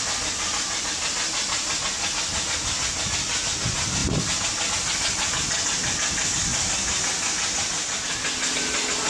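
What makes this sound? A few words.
steam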